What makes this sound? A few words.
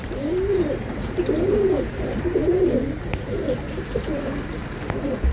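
pigeon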